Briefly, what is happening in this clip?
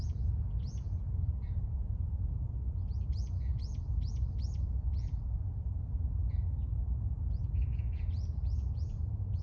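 Small birds chirping in scattered clusters of quick, high, downward-sweeping notes over a steady low rumble.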